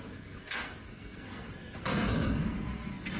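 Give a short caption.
A front-loader garbage truck (Mack with a McNeilus body) is dumping a dumpster held upside down over the hopper on its lift arms.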